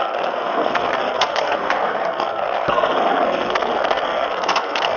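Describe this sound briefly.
Skateboard wheels rolling steadily over rough, cracked concrete, a loud continuous roar with scattered clicks and knocks.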